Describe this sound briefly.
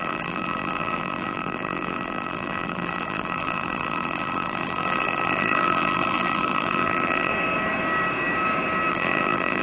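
Steady turbine whine from jet airliners on the apron.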